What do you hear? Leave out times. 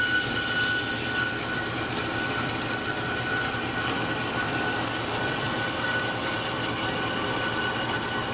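Marvel MV460 vertical band saw running and sawing through square steel tubing.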